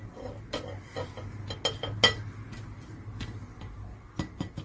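Crumbled sponge cake scraped off a plate into a saucepan with a spatula: a scatter of light taps and clinks of spatula and plate against the pan, the loudest a little past two seconds in and a few more near the end.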